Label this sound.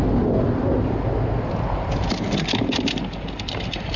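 traffic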